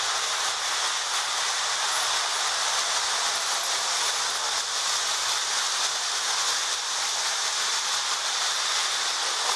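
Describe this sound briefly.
Marx tinplate toy electric trains running on three-rail track.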